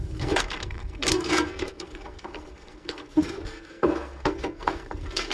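A metal ammo-can geocache being handled: its lid and body clank and knock several times, with the loudest knocks about three and a half and four seconds in, while the papers and notebook inside are shuffled.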